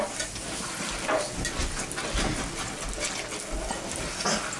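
A wire whisk stirring thick, bubbling milk gravy in a cast-iron skillet, with a steady sizzle from the boiling gravy and a few sharper clicks of the whisk against the pan.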